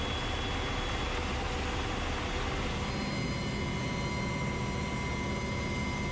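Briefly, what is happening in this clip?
Inside the cabin of an AW101 Merlin rescue helicopter: steady turbine and rotor noise with a high gearbox whine.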